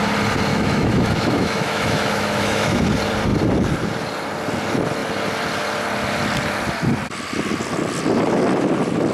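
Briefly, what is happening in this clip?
Tractor diesel engines working under load in the field.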